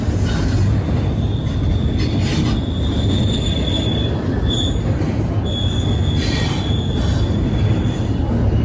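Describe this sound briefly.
Double-stack intermodal freight cars rolling past close by: a steady rumble of steel wheels on rail, with thin high-pitched wheel squeals that come and go.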